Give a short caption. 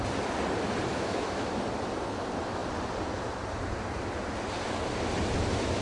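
Sea surf breaking on a sandy beach.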